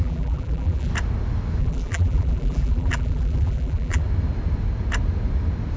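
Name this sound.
clicks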